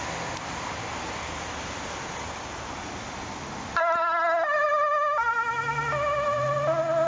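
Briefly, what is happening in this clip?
Ambulance two-tone siren on an urgent call.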